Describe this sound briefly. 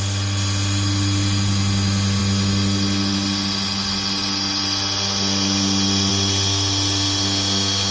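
Cordless Ryobi dual-action polisher running steadily under load during a cutting pass with compound. A low, even motor hum with overtones, swelling slightly in loudness now and then.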